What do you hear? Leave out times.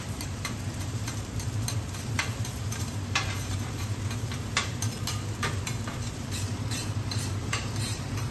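Two metal spatulas scraping and clicking irregularly on a steel teppanyaki griddle as garlic fried rice is chopped and turned, over a steady sizzle of the rice frying.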